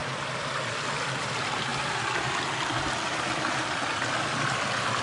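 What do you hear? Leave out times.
Mountain stream flowing.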